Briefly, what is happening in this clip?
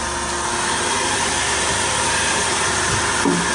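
Mori Seiki SV-503B vertical machining center running a short program.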